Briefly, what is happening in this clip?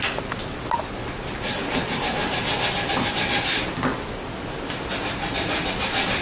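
Small hard objects being rubbed and slid about on a glass-topped table by a toddler's hands, in four scratchy bursts.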